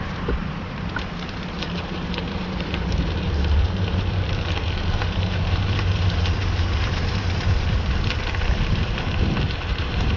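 Bicycle rolling along a road shoulder beside a queue of stopped traffic: steady crackly tyre and wind noise, with a low engine hum that gets louder about three seconds in as the bike passes close alongside an idling utility pickup truck.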